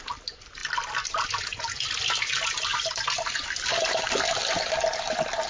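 Spring water running from a metal pipe spout, splashing into cupped hands and dripping into a stone basin.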